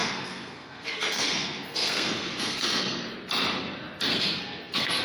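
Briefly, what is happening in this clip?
Footsteps crunching over broken floor tiles and cement rubble.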